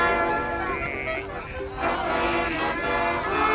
Carneval, masopust
Masopust celebration with sheep flock